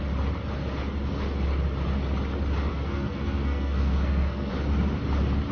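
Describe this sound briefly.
Motorised outrigger boat's engine running steadily as the boat moves through the water, with wind buffeting the microphone and water rushing and splashing along the hull.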